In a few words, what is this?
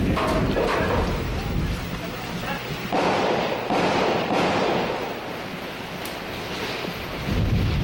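wind noise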